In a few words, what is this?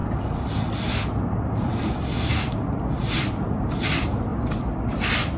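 broom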